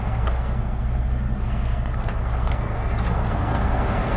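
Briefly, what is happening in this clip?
Kenworth T680 semi truck's diesel engine idling steadily, with a few light knocks and clicks from climbing down the cab's metal steps.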